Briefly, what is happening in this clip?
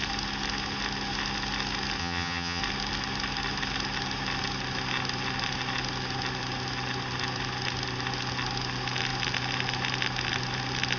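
Motor scooter engine running steadily at cruising speed, a constant drone with wind and road noise over it.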